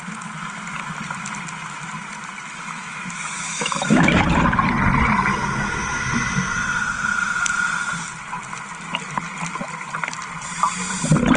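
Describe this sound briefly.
Scuba diver breathing through a regulator underwater.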